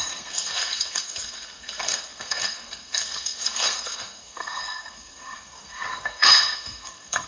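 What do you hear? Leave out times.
A utensil clinking and scraping against a small bowl as softened cream cheese is scooped into it and worked.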